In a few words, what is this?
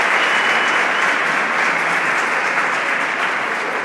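applause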